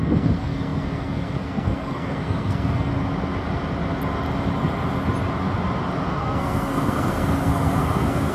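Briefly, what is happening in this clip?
Freight train on the station tracks: a diesel locomotive's steady engine hum over the continuous rumble of wagons rolling past.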